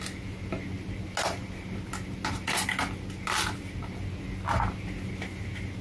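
Leek stalks being peeled apart into their leaf layers by hand: a few short, sharp crackles and clicks with quiet between.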